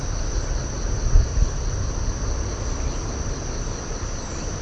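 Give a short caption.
Steady high-pitched drone of insects calling in the lakeside trees.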